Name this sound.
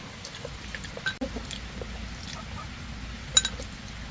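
clicks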